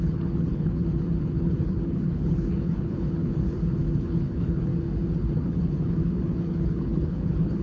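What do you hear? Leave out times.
Airbus A319's CFM56 engines heard from inside the passenger cabin at low power while taxiing: a steady low rumble with a steady hum.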